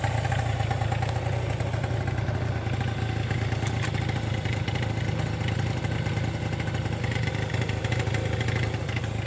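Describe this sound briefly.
1986 Honda Spree's 49cc two-stroke single-cylinder engine idling steadily, still warming up after a cold start.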